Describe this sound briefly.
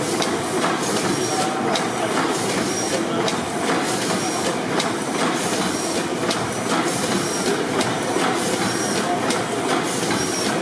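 600 HP Snow pipeline compressor engine, a double-acting four-stroke gas engine with tandem cylinders, running steadily with a dense mechanical clatter from its rods and valve gear.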